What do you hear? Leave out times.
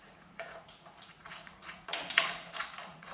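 Metal parts of a bandsaw blade sharpener clinking and knocking together as support arms are fitted and fastened to its frame.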